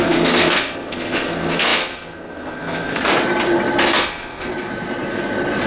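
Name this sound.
locomotive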